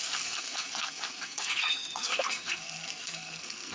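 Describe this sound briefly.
Onion paste sizzling in hot oil in a metal kadai while a metal spoon stirs it, scraping and clinking against the pan.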